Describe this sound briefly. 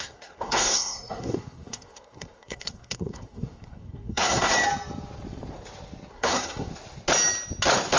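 Pistol fired in quick strings of shots, with steel targets clanging and ringing when hit.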